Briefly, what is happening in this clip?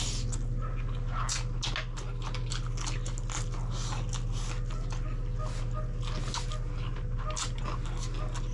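Close-miked chewing of grilled chicken by two people eating with their hands: many small wet mouth clicks and smacks. A steady low hum runs underneath.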